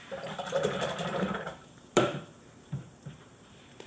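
A watercolour brush swished in a jar of rinse water for about a second and a half, then a single sharp tap and two lighter knocks.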